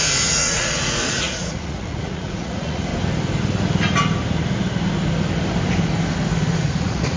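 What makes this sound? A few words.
tractor engine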